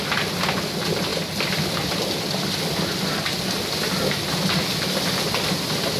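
Chicken defeathering machine running: its spinning drum of rubber fingers churns wet birds under a hose spray, a steady splashing rush over a low hum, with scattered knocks as the birds tumble.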